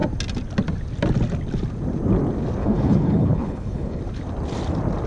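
Wind buffeting the microphone in a steady low rumble, with a quick series of knocks and clicks in the first second or so as a long stake-out pole is pulled up and handled on a small round plastic boat. A short hiss comes near the end.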